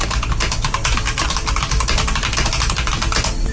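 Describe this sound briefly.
Fast typing on a HyperX Alloy FPS mechanical keyboard with linear Kailh Silver Speed switches: a dense, steady run of key clacks.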